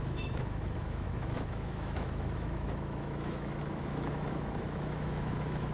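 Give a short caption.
Motorcycle engine running steadily while riding.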